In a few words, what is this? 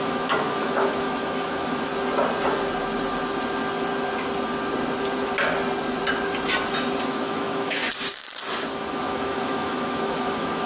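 MIG welder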